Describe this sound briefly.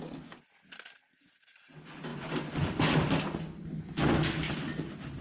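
Stiff template paper being handled and cut with scissors.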